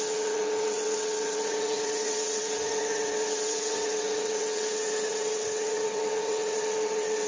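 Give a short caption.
Kärcher 140-bar electric pressure washer running steadily, its motor and pump humming under the hiss of an MTM snow foam lance spraying foam.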